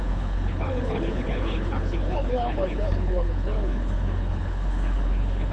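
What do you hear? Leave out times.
Steady low hum of a stationary LNER Azuma train standing at the platform with its doors open. Indistinct voices can be heard over it.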